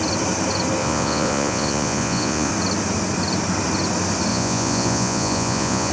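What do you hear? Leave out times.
Steady hum of distant town traffic.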